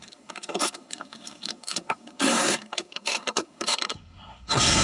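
Black+Decker 20V cordless drill/driver backing screws out of a TV stand leg, running in two short spurts, the second and louder one near the end. Scattered clicks and knocks of the bit and the plastic bracket fall between them.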